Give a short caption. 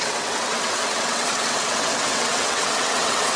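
Kubota ER470 combine harvester running at work, its engine and threshing machinery making a loud, steady mechanical noise as it cuts rice.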